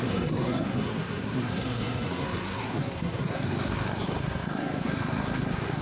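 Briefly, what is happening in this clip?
Small motor vehicle's engine running steadily under way, with road and wind noise from riding aboard it.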